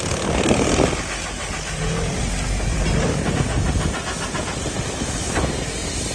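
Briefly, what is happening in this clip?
Bucyrus-Erie 50-B steam shovel working: its steam engines run with irregular mechanical clanking as it swings the boom and digs into a dirt pile.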